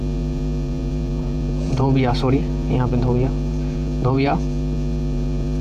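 Steady electrical mains hum, a low buzz with several higher tones stacked above it. A man's voice briefly murmurs a few syllables about one and a half, two and a half and four seconds in.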